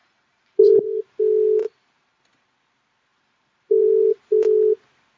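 Phone ringback tone played through the car's audio system from an outgoing CarPlay call: two double rings, each a pair of short, steady low beeps, about three seconds apart, then a short click near the end.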